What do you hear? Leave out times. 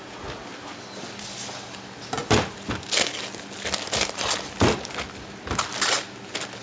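A paper butter wrapper crinkling and tearing as a block of butter is unwrapped by hand.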